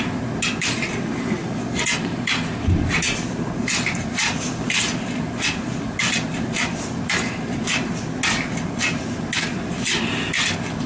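Steel spokes of a newly laced 36-spoke, three-cross front wheel being pressed down where they cross, giving sharp metallic clicks about twice a second.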